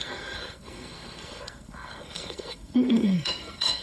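Person eating a mouthful of chili: quiet chewing and mouth noises, then about three seconds in a short voiced 'mmm' falling in pitch, followed by two sharp clicks.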